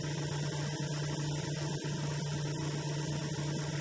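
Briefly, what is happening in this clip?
Steady low hum of a motorcycle engine and road noise at cruising speed, picked up by a camera mounted on the bike.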